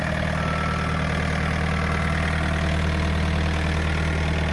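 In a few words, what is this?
air compressor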